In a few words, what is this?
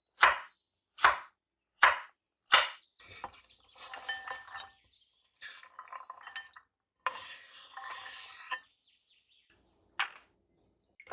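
knife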